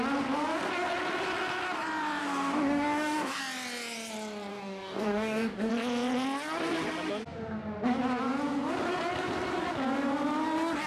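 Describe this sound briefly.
Open-wheel formula race car engine revving hard, its pitch climbing and falling again and again, with tyre squeal from wheelspin as the car slides and spins.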